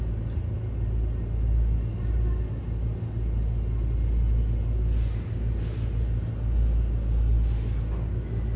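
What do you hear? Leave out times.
Low rumble inside a Hankyu Kobe Line train as it slows to a stop at the platform, with several short hisses of air from the brakes.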